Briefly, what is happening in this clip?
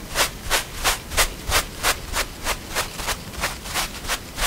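Bristles of two wide paintbrushes brushing over the skin of a neck close to a microphone.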